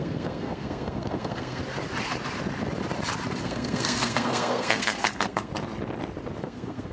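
Mitsubishi Lancer Evolution X rally car's turbocharged four-cylinder engine running hard on a gravel stage, with loose gravel crunching under the tyres. It is loudest as it passes close about three and a half seconds in, with a quick run of sharp cracks soon after. Wind buffets the microphone throughout.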